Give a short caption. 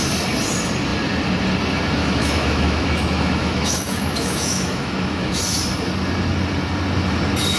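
Passenger coaches of a departing express train rolling past on the track, a steady rumble of wheels on rails with short high-pitched wheel squeals several times.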